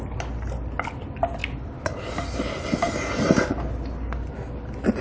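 A brass spoon scraping and clinking against a brass bowl as the last food is scooped out, with a denser run of scraping in the middle and a few short ringing clinks.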